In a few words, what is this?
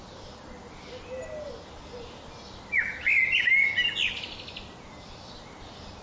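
bird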